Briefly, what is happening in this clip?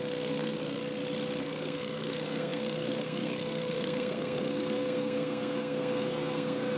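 Hurricane 314 stand-on leaf blower running flat out, its engine and fan giving a loud, steady whine over the engine hum and the rush of air.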